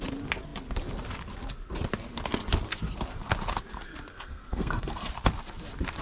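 Irregular knocks and clicks, one after another, with faint voices behind them.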